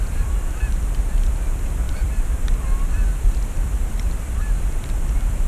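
Canada geese honking: scattered short honks over a steady low rumble.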